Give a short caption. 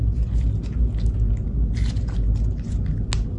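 Clear slime being squeezed, stretched and folded by hand.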